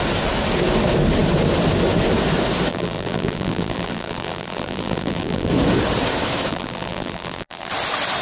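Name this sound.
thunderstorm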